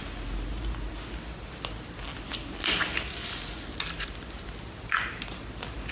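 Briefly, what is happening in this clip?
Clear plastic capsules of foam beads being handled and pried open, giving sharp plastic clicks. Between the clicks come short hissy bursts as the small foam balls pour out and rattle onto the slime.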